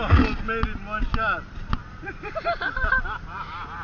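Young children's high-pitched voices calling out and chattering, with three sharp clicks about half a second apart in the first two seconds.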